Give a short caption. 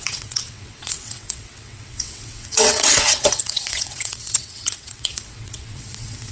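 Metal spoon scraping and clicking faintly against a steel bowl and a glass bowl as thick lemon pickle is spooned across.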